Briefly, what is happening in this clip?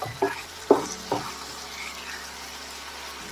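Chicken pieces sizzling in oil in a frying pan, stirred with a wooden spatula that knocks and scrapes against the pan several times.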